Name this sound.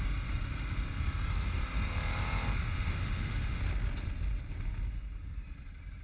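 motorcycle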